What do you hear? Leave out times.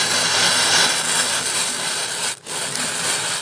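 Massed wooden matchsticks burning: a steady hiss with fine crackling as the match heads flare and the flames spread.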